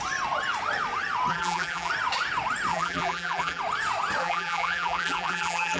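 Police van siren in a fast, rapidly rising and falling yelp, about three sweeps a second, over crowd noise with a few sharp knocks.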